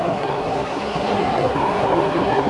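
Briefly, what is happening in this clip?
4WD driving along a gravel forest road toward and past the camera, its engine and tyres crunching on gravel.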